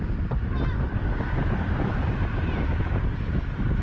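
Wind buffeting an action camera's microphone on a moving road bike: a loud, steady rush, heaviest in the low end.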